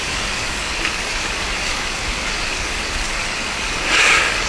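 Steady hiss of running water, with a short rustle near the end.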